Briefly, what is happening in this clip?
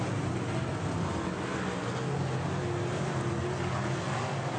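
A field of dirt late model race cars with steel-block V8 engines running at racing speed. It is a loud, continuous engine drone whose pitch drifts up and down as the cars go around the oval.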